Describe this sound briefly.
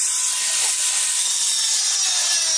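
Electric angle grinder with an abrasive cutting disc cutting slots into a cement shell, a steady gritty grinding hiss over the motor's whine.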